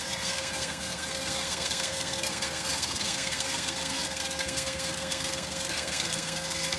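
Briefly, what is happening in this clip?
Tractor-mounted GIAMPI STAR 1800 plus nut harvester running steadily as its hydraulic inter-row arm spins the sweeping finger wheel: tractor engine and machine drive running evenly, with a steady high whine.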